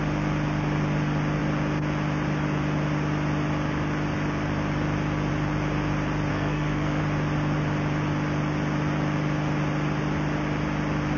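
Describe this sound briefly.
Steady electrical hum on several stacked pitches under an even hiss, the background noise of an old videotape recording; no other sound stands out.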